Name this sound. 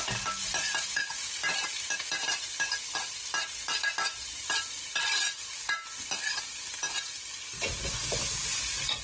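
frying onion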